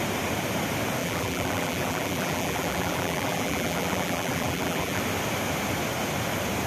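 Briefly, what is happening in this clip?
Waterfall in full spate, brown floodwater rushing over boulders in a steady roar of water.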